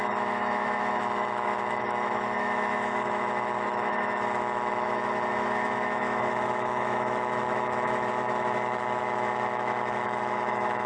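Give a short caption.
Rotax 503 two-cylinder two-stroke engine and pusher propeller of an autogyro running steadily at cruise power in flight.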